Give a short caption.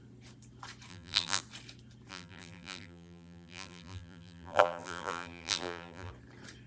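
Stretchy slime being squished and pulled in the hands, making irregular wet clicks and pops.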